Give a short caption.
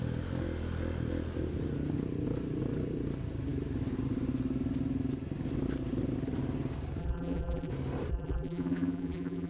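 Honda CRF150L dirt bike's single-cylinder engine running at low revs as the bike is ridden slowly over a rocky trail.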